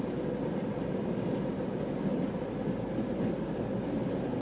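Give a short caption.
Steady road and engine noise heard from inside a car cruising along a highway.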